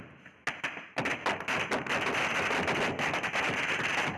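Firecrackers going off in a fire: a few separate sharp bangs in the first second, then from about a second in a dense, continuous rattle of rapid cracks.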